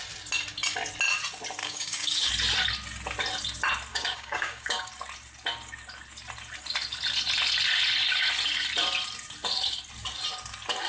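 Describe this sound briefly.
Garlic cloves frying in oil in a wok, with clicks and knocks of a metal spatula against the pan.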